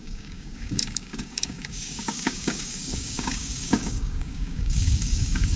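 Pivot Firebird 29 mountain bike rolling off over a rough surface: scattered clicks and rattles, then a steady hiss of tyre noise from about one and a half seconds in. Wind rumble on the chest-mounted microphone builds toward the end as speed picks up.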